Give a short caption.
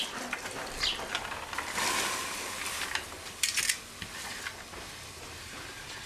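A knife chops green beans on a wooden cutting board in short, quick strikes.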